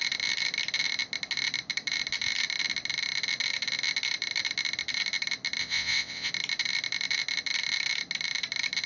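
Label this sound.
Geiger counter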